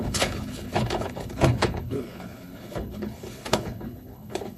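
Clicks, knocks and scraping of the 1968 Camaro's gauge cluster housing against the dash and wiring as it is pushed and worked by hand into the opening, with a few sharper knocks.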